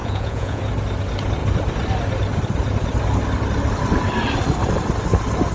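Hyundai dump truck's diesel engine running steadily, a low hum, with its tipper bed raised to dump a load of soil.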